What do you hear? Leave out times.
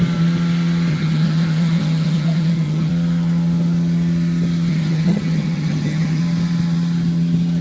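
Honda CT110 postie bike's small single-cylinder four-stroke engine running at a steady, unchanging speed, driving the roller chain that turns the rotisserie spit.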